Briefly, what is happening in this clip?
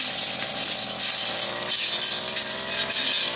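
Backpack two-stroke brush cutter running under load, its engine note wavering as it cuts through grass and brush.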